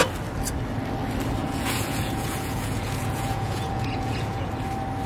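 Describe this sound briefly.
Fire burning in a large CAGEDBIRD wood stove.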